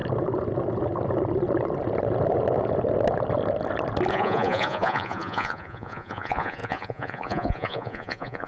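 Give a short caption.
Creek water heard through a submerged camera.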